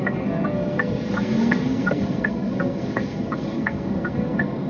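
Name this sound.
turn signal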